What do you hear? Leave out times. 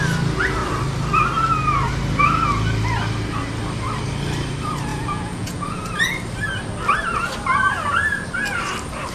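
Shih Tzu puppy, about three weeks old, whimpering and yipping in a long run of short, high squeaky whines while being hand-fed raw ground chicken.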